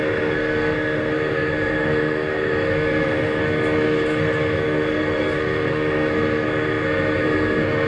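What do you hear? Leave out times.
Airbus A320 turbofan engines at climb thrust, heard from inside the cabin beside the engine: a steady drone of several held tones over a rushing noise.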